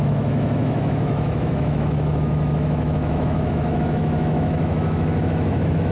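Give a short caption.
Running sound of a KiHa 75 diesel railcar heard inside the passenger cabin: its Cummins diesel engine drones steadily under way, the engine note stepping up and down a few times.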